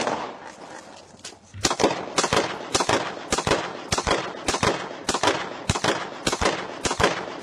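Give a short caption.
Semi-automatic pistol shots fired in quick strings separated by short pauses.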